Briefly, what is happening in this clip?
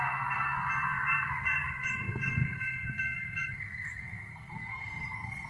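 Approaching train's locomotive air horn sounding.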